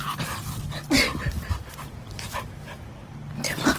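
French bulldog puppy panting and breathing in short, faint spells, with a tennis ball in its mouth.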